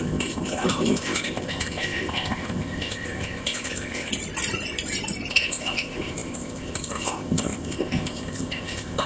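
Belt-driven rag-shredding machine running steadily while it tears up old cloth, a continuous mechanical clatter with quick metallic clinks and rattles.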